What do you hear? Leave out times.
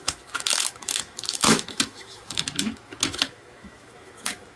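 Plastic protective wrap crinkling and crackling in irregular bursts as it is handled.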